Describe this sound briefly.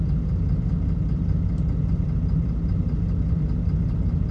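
MAN Lion's City LE city bus's diesel engine idling steadily, a low even run that does not rise or fall.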